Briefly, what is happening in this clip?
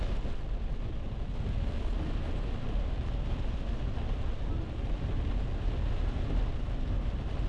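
Steady noise inside a car driving through heavy rain: rain on the roof and windshield, and tyres on the wet road, with a strong low rumble.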